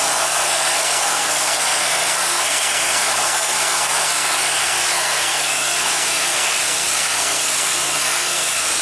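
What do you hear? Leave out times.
Hot-water pressure washer jet blasting paint off a steel plate.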